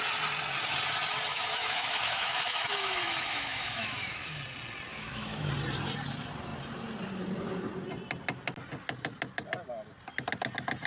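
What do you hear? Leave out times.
Magnetic base drill with an annular cutter boring through a steel girder plate: the motor runs with a steady whine under cutting load, its pitch dipping slightly now and then as the feed bears down.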